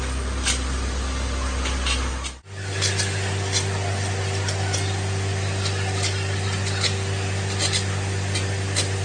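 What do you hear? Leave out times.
A steady low machine hum, like a fan or small motor.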